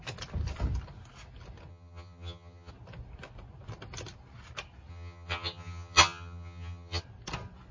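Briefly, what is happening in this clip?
Clicking and clinking of a socket wrench working a car wheel's lug nuts, with three sharp metal clanks that ring briefly.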